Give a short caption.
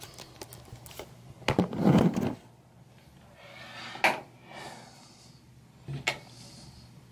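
Water running from a bathroom faucet into the sink basin while mouth and teeth are rinsed.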